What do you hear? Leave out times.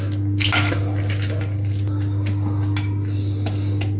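Roasted peanuts poured from a plastic measuring cup and spread with a silicone spatula over a bowl of dabeli filling: faint scattered light clicks.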